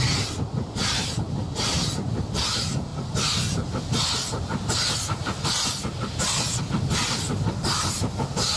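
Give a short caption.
LMS Black Five 4-6-0 steam locomotive working a passenger train, its two-cylinder exhaust chuffing in a regular beat with steam hissing.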